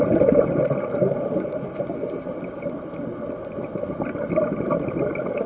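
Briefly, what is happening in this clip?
Scuba diver's breathing heard underwater.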